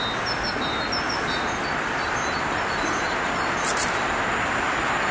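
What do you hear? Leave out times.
Passenger train approaching on the rails: a steady rumble that grows slowly louder.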